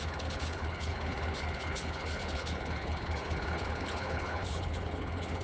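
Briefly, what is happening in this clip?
Diesel freight locomotive engines running, a steady low rumble with a few faint steady tones above it and scattered clicks.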